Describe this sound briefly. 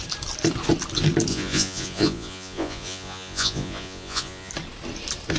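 Close-up eating sounds of rice and fish eaten by hand: chewing, lip smacks and soft clicks.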